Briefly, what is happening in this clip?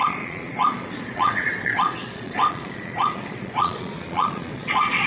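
White-breasted waterhen calling.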